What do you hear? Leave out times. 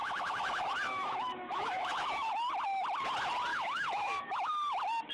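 Loud emergency-vehicle sirens from a passing fire engine and other emergency vehicles.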